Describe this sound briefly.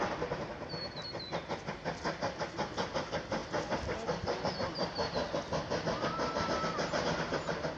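Steam locomotive working.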